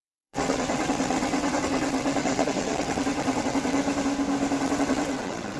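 Toyota FJ Cruiser's engine held at high, steady revs while its tyres spin and churn through loose dirt on a steep climb. The sound starts suddenly just under half a second in.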